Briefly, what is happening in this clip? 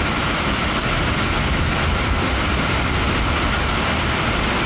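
Steady rain falling on a wet paved road and lawn: an even hiss, with a few faint ticks of single drops.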